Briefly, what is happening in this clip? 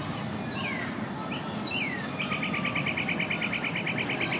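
Outdoor ambience: a steady high-pitched insect drone.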